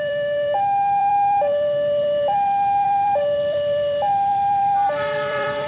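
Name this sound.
level crossing alarm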